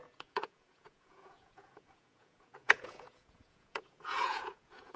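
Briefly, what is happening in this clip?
Irregular sharp clicks, taps and short scrapes of a small screwdriver and plastic casing parts as a bread maker's lid is refitted.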